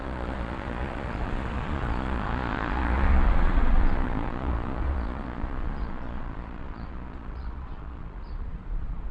stolzembourg, church, bell, street
At the old church from 1761 of Stolzembourg. The church bell and passing traffic on the nearby road.
It's half past nine on a mellow summer morning.
Stolzembourg, Kirche, Glocke, Straße
Bei der alten Kirche aus dem Jahr 1761 in Stolzemburg. Die Kirchenglocke und Verkehrsgeräusche von der nahe gelegenen Straße. Es ist halb zehn an einem freundlichen Sommermorgen.
Stolzembourg, église, cloches, rue
A la vieille église de Stolzembourg, construite en 1761. La cloche de l’église et le trafic sur la route proche.
Il est 9h30, un doux matin d’été.
Project - Klangraum Our - topographic field recordings, sound objects and social ambiences